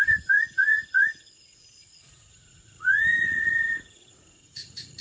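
A person whistling close by: six short notes that each flick upward, in quick succession, then about two seconds later one longer whistle that slides up and holds steady for about a second.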